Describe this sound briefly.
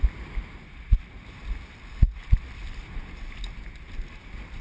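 Wind buffeting an action camera's microphone.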